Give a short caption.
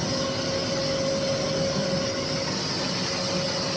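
Lorry running on the road.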